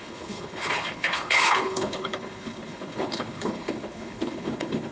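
Hands handling the jukebox's metal amplifier unit and its cable plugs: scattered light clicks, clinks and rattles, with a louder cluster of scrapes about one and a half to two seconds in.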